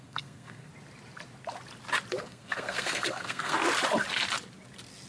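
Water splashing and churning as a hooked tarpon thrashes at the surface, with a few short splashes about two seconds in and a heavier spell of splashing from just under three seconds to about four and a half seconds.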